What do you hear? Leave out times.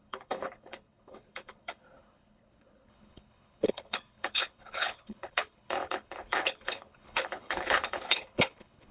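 Hand tools working on a bicycle's bottom bracket and crankset: metal clinks, taps and scrapes as a hook spanner sets the bottom-bracket lockring and a cotterless crank arm is fitted to the spindle and its bolt tightened with a wrench. Scattered single clicks.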